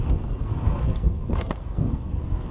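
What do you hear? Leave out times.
Mountain bike running fast down a dirt trail: heavy wind noise on the microphone, with tyres crunching over dirt and the bike rattling and knocking over bumps throughout.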